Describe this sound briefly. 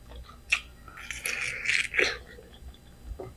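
A ripe mango being bitten and chewed.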